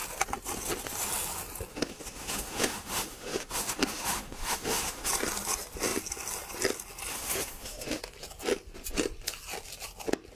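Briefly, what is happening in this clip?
Crushed ice being crunched and chewed in the mouth, close to the microphone: a dense, steady crackle of crunches.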